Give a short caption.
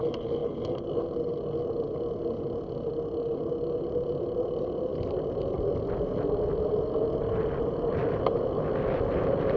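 Bicycle rolling on a paved path, heard from a bike-mounted camera.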